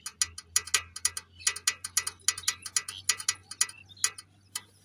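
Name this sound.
toy car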